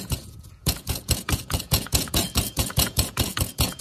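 Wooden pestle pounding in a small wooden mortar, crushing food with quick, regular strikes, about five a second, with a brief pause just under a second in.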